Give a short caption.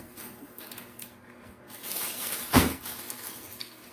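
Plastic cover film on a rolled diamond-painting canvas crinkling and rustling as the canvas is unrolled and pressed flat by hand.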